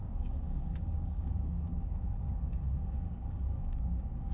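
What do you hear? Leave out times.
Cab noise of a Ram pickup driving at highway speed: a steady low rumble of engine and tyres on the road.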